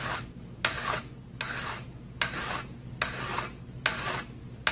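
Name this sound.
sharpening stone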